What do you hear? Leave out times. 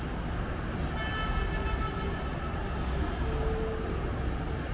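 Steady city road-traffic noise from cars, trucks and motorbikes.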